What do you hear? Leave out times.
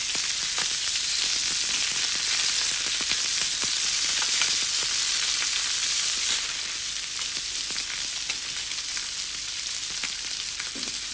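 Fish frying in cod liver oil in a pan on the stove.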